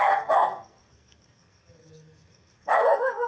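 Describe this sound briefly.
A dog barking: four short barks, the last two close together.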